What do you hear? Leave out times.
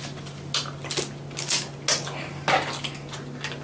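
Irregular sharp clicks and crinkles of small plastic dipping-sauce cups being handled and their stubborn peel-off lids picked at and torn open by fingers and teeth.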